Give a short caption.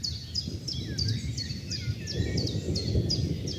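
Outdoor evening ambience: a low rumbling background noise that swells and fades.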